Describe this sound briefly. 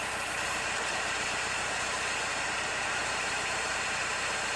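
Ford Transit van's diesel engine running at a steady idle after a hard cold start.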